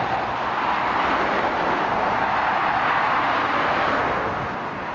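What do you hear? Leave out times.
Steady road traffic on a dual carriageway.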